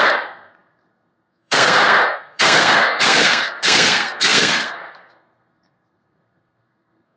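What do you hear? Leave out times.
Beretta 21A Bobcat .22 LR pocket pistol firing eight shots on an indoor range, each with a short echo. Two come close together.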